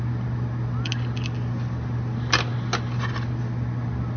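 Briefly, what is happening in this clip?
Hands handling a small model lumber load while pressing thin striping tape onto it: faint rustles and a few sharp clicks and taps.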